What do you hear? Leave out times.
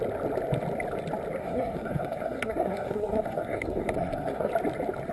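Muffled underwater water noise heard through a camera's waterproof housing, with scattered faint clicks.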